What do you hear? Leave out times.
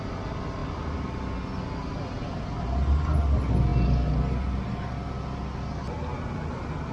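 Busy outdoor street-market ambience: a steady background din.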